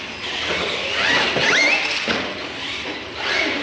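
RC monster trucks racing across a concrete floor: motors whining and tyres squealing, with quick rising whines a little over a second in.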